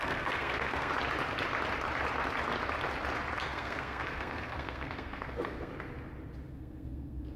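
Audience applauding, a dense patter of many hands clapping that fades away about five and a half to six and a half seconds in.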